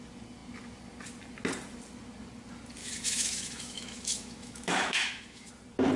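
Spice shakers handled at a kitchen counter over a faint steady hum: a sharp click, then a short rattling hiss of seasoning shaken out of a shaker, then two sharp knocks and a louder half-second clatter, the loudest sound, near the end.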